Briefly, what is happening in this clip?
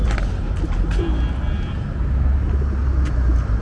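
Steady low rumble of city street traffic.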